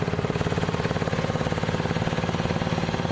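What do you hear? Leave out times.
Small engine of an Iron Horse two-wheeled walk-behind motor plough running steadily as it pulls the plough through the soil.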